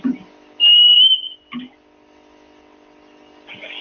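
A short, loud, high-pitched squeal on one nearly pure tone, lasting under a second and rising slightly at the end, about a second in, over a steady low hum.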